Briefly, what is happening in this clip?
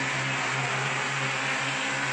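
Mortar spraying machine running: a steady motor hum under the even hiss of compressed air driving mortar out of the spray gun.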